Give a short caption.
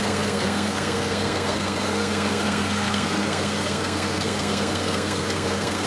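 1974 Case 1070 tractor's diesel engine running steadily under load, together with the running machinery of a Vermeer 605F round baler picking up hay.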